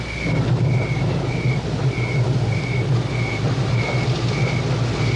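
Night-time crickets chirping in an even, steady pulse, about one and a half short high chirps a second, over a low steady hum that grows a little louder about half a second in.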